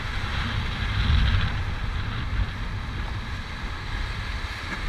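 Rushing whitewater of river rapids churning around a raft, a steady hiss that swells slightly about a second in, with wind rumbling on the microphone.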